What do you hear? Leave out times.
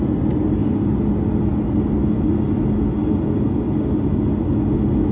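Steady cabin drone aboard a Boeing 737-9 MAX: a continuous low hum holding two steady pitches, with no spool-up or change in engine power.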